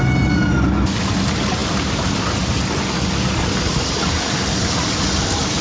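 Water pouring steadily down a wooden gem-panning sluice flume, a continuous rush and trickle.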